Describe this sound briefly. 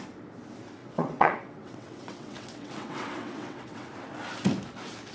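Unpacking noise: white foam packing blocks and a plastic-wrapped firewall being pulled from a cardboard box, with irregular knocks, scrapes and crinkling.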